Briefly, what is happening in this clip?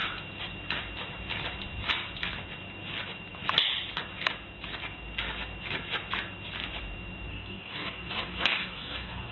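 A small terrier puppy's paws and claws scuffling and scratching on a bristly doormat and tile floor: irregular clicks and scrapes, a few sharper ones standing out.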